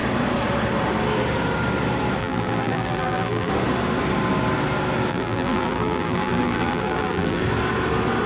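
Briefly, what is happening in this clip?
YCM TV-158B vertical machining center running under power: a steady mechanical hum with faint whines that rise and fall in pitch.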